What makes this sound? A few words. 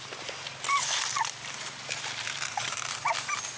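puppy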